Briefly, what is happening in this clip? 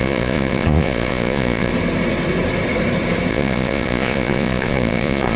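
Instant noodles being stirred with a spoon in a steel pot of simmering broth on a gas stove.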